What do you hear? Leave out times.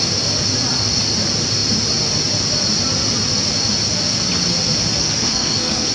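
Insects chirring in one steady, unbroken high-pitched chorus.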